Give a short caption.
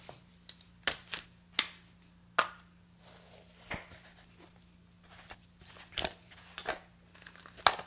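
Gloved hands packing small lipstick tubes and boxes into a fabric makeup pouch: an irregular string of sharp taps and clicks with soft handling noise.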